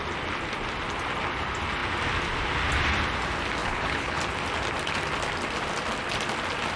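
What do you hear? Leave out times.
Steady rainfall, with individual drops tapping throughout and the rain swelling briefly a few times.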